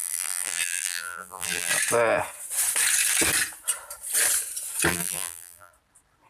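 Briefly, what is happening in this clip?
Household cleaning noise: a run of loud scraping and brushing strokes.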